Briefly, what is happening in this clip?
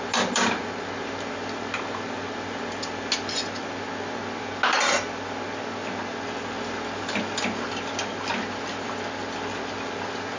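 A metal spoon and a wire whisk clink and scrape against stainless steel pans as roux is scraped out of a small pan and whisked into a saucepan of chowder. Four louder clatters are spread through, with lighter clinks between, over a steady faint hum.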